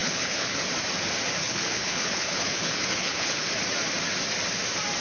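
Muddy floodwater rushing down a street in a torrent, one steady, unbroken rush of water noise.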